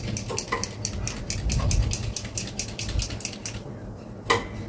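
Rapid run of small metallic clicks, about seven a second, for nearly four seconds, from hand work at the top of a hydraulic rotator's gear head, then a single sharper click about four and a half seconds in.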